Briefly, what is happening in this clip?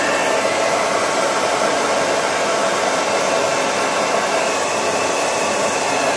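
Handheld hair dryer running steadily, blowing air.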